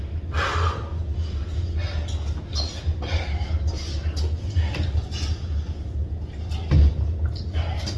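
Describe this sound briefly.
Heavy, rapid breathing of a man exerting himself through burpees.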